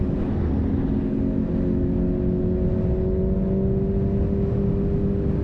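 Sport motorcycle engine running at a steady cruise, heard from the rider's own bike, with the hiss of road and wind. Its pitch holds steady and creeps slightly up in the middle.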